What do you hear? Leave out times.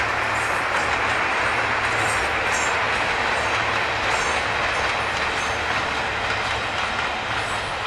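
Class 55 Deltic diesel locomotive, driven by two Napier Deltic two-stroke engines, hauling a passenger train past: a steady engine drone with wheels clicking over the rail joints.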